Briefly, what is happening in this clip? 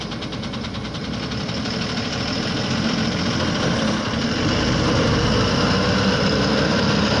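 Ashok Leyland 2820 container truck's diesel engine running as the truck moves slowly past at close range.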